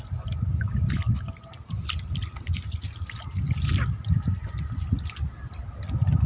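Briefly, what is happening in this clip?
Wet tidal-flat ground underfoot: water trickling and dripping, with squelching, splashing steps through shallow pools and mud. Uneven low rumbling gusts swell and fade throughout, and a faint steady high tone runs beneath.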